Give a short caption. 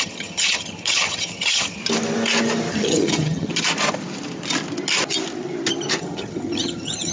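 A steel shovel repeatedly digging into and turning a heap of gravel and dry cement.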